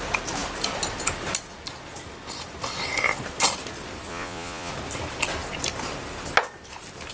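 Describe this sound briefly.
Close-up eating sounds of spicy braised monkfish (agujjim): chopsticks clicking against a small bowl and wet, crunchy chewing, as many irregular sharp clicks.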